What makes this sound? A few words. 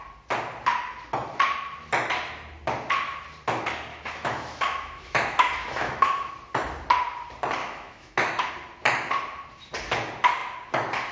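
table tennis ball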